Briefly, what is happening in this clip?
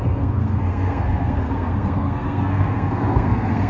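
Road traffic going by on a busy multi-lane road: a steady rumble of passing cars, with a low steady engine hum underneath.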